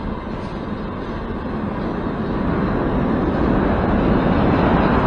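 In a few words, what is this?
subway train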